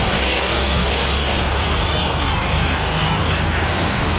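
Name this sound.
vehicle engine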